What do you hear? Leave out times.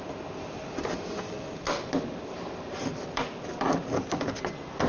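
Plastic push-pin retainers being pried out of a plastic radiator cover with a trim tool: a string of irregular sharp clicks and snaps.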